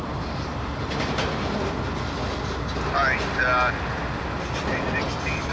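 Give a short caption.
Freight train cars rolling past close by: a steady rumble of steel wheels on rail with continuous rattle and clatter from the passing tank cars and hoppers.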